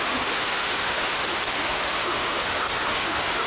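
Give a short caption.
Steady hiss of falling and running water, with scattered faint drops.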